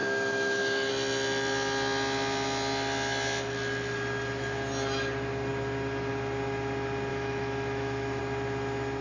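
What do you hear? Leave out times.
Table saw running steadily with a constant humming tone as a walnut board is pushed through on a miter gauge to cut notches.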